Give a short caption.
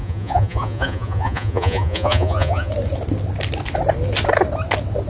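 Natal spurfowl feeding at seed: many faint small clicks and taps of pecking and scratching.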